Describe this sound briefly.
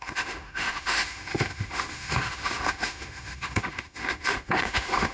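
White card box being folded by hand, its flaps pressed and tucked in: many small clicks, creases and papery rustles.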